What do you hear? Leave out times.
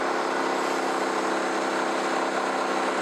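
Norwood HD36 portable bandsaw mill running steadily under load as its band blade saws through an elm log.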